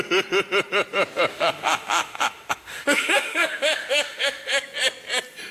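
A man laughing loudly, a long run of 'ha-ha-ha' at about four or five bursts a second, breaking briefly for breath near the middle and then starting again at a higher pitch.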